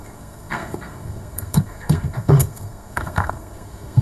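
Hands handling parts at a bench drill stand's chuck: a scatter of small clicks and knocks, loudest about two and a half seconds in.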